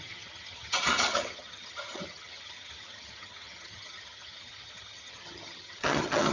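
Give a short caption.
Clicks and knocks from hands working at a gas oven.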